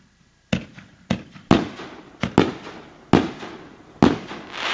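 Aerial fireworks going off: about eight sharp booms in quick succession, each with an echoing tail, then a rushing hiss that swells and fades near the end.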